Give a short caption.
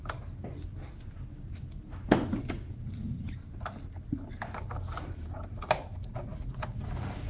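Irregular clicks, taps and light clatter of bolts and hand tools as mounting bolts are threaded in and snugged up.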